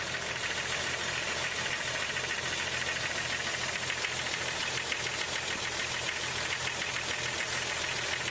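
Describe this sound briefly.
1998 Jeep Cherokee XJ engine idling steadily with a clacking tick from the valvetrain under the valve cover, which the owner suspects is a lifter tick. The engine is not yet at operating temperature; he expects most of the ticking to fade as it warms, but the loudest clack to stay on one cylinder.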